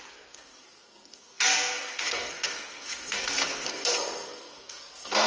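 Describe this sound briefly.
Two sudden loud clattering knocks.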